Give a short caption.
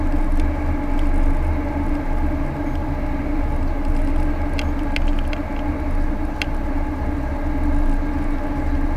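Car cabin noise while driving: a steady low rumble of engine and tyres with a constant hum, and a few scattered sharp ticks and rattles.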